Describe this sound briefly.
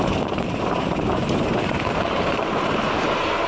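Eurocopter AS350B3 Ecureuil helicopter running and hovering, a steady loud mix of single-turbine whine and rotor noise.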